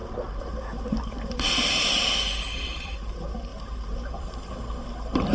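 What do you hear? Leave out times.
Scuba diver breathing through a regulator, heard underwater.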